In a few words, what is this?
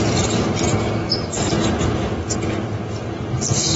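leaves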